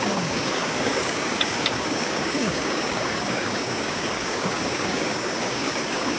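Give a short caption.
River water running steadily.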